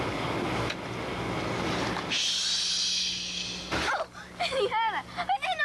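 A steady rushing hiss for about four seconds, with a sharp click about half a second in, then voices rising and falling in pitch near the end.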